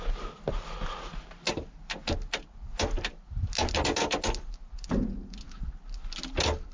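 Metal knocks and clanks as the piston and chrome rod of a Cat E70B excavator's lift cylinder are worked by hand into the cylinder barrel, a tight fit against the new seals. There are scattered single knocks, with a quick run of clanks about three and a half seconds in.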